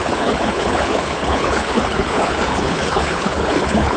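A small river's water flowing steadily, an even, continuous rush.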